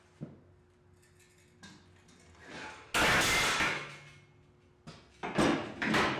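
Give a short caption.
Heavy 3/8-inch steel flat bar scraping and clanking against the cast-iron bed of a horizontal band saw as it is slid into place.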